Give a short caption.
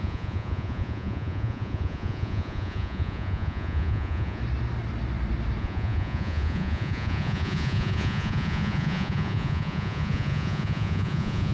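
John Deere 8370R tractor's six-cylinder diesel engine running steadily under load as it pulls a strip-till ripper and planter.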